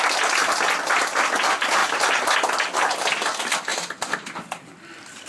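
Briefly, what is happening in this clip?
Audience applauding.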